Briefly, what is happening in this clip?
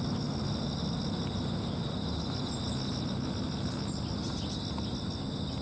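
Singing insects chirping steadily in the grass: several high, continuous trills layered together, over a low, steady background hum.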